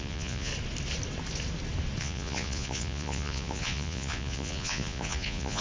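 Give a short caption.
A Shiba Inu mother licking her newborn puppies: faint, irregular wet licking and smacking.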